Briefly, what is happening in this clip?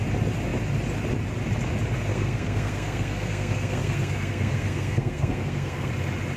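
Light truck's cab interior on the move: a steady low engine drone under an even hiss of road and wind noise.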